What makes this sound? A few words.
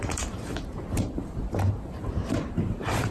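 slime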